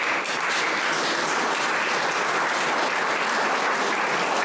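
Audience applauding, breaking out suddenly and keeping up a steady clapping.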